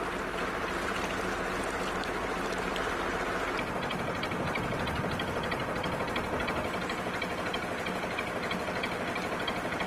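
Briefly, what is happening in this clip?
Narrowboat's diesel engine running steadily at cruising pace, with water washing along the hull.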